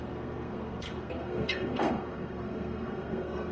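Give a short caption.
A few metal clinks and knocks.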